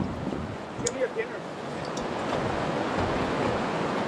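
River current running over a shallow rocky rapid, a steady rush of water that grows a little louder in the second half.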